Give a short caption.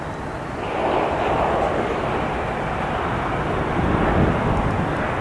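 Jet engine noise from a Boeing 777-200 rolling along the runway.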